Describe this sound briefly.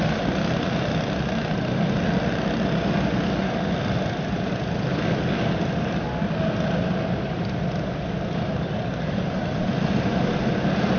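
Several flat karts' single-cylinder four-stroke OHV clone engines running slowly under a caution, giving a steady, even drone.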